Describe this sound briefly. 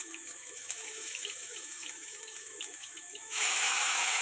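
Cumin seeds crackling and spitting in hot oil in a kadhai.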